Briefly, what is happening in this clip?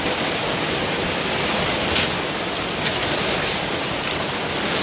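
Steady outdoor ambient hiss with a constant high-pitched tone and runs of fast pulsing chirps.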